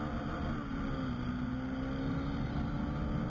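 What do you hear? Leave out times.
Bajaj motorcycle's engine running hard at speed, with road and wind rush.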